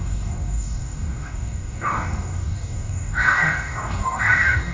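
A crow cawing: three harsh calls, the last two louder and about a second apart.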